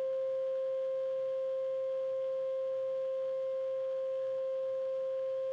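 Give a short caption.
A steady 528 Hz tone: one unchanging pitch with a fainter octave above it, held without a break or any fade.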